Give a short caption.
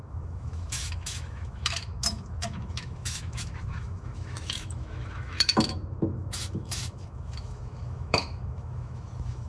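Several short hisses of a Blaster aerosol lubricant sprayed onto the top of a coilover spring and strut, among light metallic clinks and taps of suspension parts being handled, over a steady low hum.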